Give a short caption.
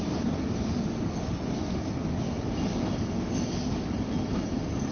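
Steady running noise of a CTA Blue Line rapid-transit car at speed, heard from inside the car: a continuous low rumble of wheels on rail and motors.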